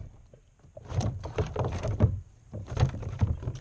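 Irregular thumps and knocks against a plastic kayak hull, in clusters about a second apart, as a bowfin flops on the deck while it is landed and handled.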